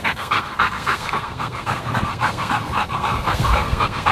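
German Shepherd panting with its tongue out, quick, even breaths about four a second, winded from a fetch session.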